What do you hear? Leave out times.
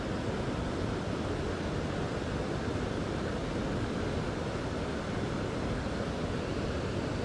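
Steady, even rush of a fast-flowing river current.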